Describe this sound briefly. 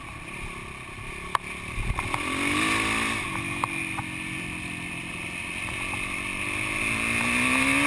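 Yamaha YZ450F's single-cylinder four-stroke engine running under way, heard from on the bike.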